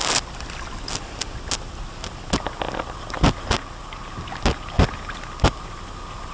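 A string of about ten irregular sharp knocks or taps over a low hiss, the loudest about halfway through. A faint steady high tone comes in near the middle.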